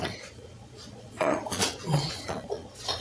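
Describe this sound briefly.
Light knocks and clinks of spice jars and dishes being picked up and set down on a tiled kitchen counter, scattered at irregular moments.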